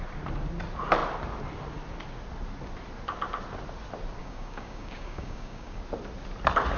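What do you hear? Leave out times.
Table tennis ball clicking off the table and bats: a few lone bounces while the server gets ready.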